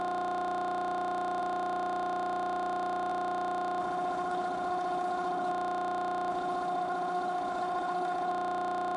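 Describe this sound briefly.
A steady pitched tone with several overtones, holding one pitch and one level without any change or break.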